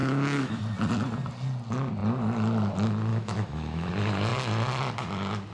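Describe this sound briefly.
Citroën DS3 rally car's engine revving hard at close range, its pitch climbing and dropping repeatedly through throttle lifts and gear changes, with scattered sharp cracks.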